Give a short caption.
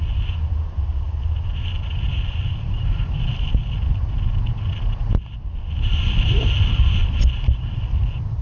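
Wind rushing over the microphone of a camera held out from a flying tandem paraglider: a steady, rough buffeting with a fainter hiss above it, dropping away briefly a couple of times, with a few small knocks.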